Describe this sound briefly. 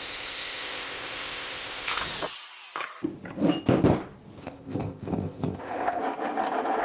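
Angle grinder with a cut-off disc cutting through the metal tubes of a bicycle frame.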